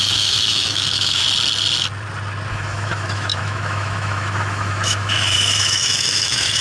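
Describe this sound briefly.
A hand-held turning chisel scraping and cutting a spinning wooden blank on a wood lathe: a harsh, steady scraping hiss over the lathe motor's low hum.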